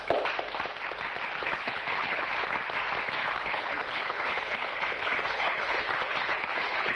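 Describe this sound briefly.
Audience applauding.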